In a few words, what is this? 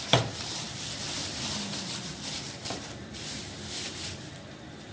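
spray bottle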